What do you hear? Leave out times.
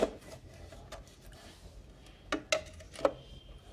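A screwdriver working screws and hands handling the plastic housing of a Philips Pelican FC6050 handheld vacuum cleaner as it is taken apart: irregular clicks, knocks and scraping of metal on plastic.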